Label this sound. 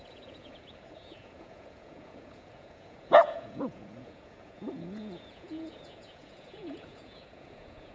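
dog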